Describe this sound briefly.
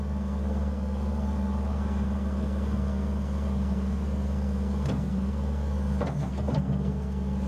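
Case SR175 skid steer's 2.2-litre four-cylinder turbo diesel running steadily as the machine drives about.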